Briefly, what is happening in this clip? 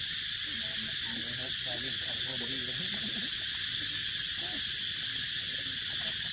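A steady, high-pitched insect chorus: a continuous shrill hiss that does not break or change.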